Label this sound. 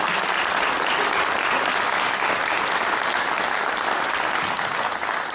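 audience applause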